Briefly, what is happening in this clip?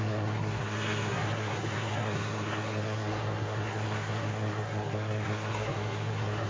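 A steady low engine drone from the passing container ship and its escorting tugboats carries across the harbour water.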